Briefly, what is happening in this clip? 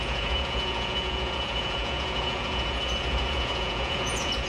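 Metal lathe running with a twist drill from the tailstock chuck boring into a spinning copper part, a steady machine noise with a high whine over a low rumble.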